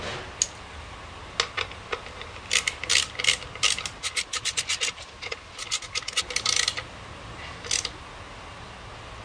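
Handling of a breaker bar and its metal drive head: a string of sharp metallic clicks and rattles, thickest in a quick run in the middle, with a few single clicks before and one after.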